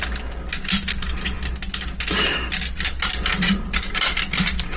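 Scattered small clicks and taps of hard plastic parts on a Transformers action figure being handled and fitted back together, with one sharper click about four seconds in.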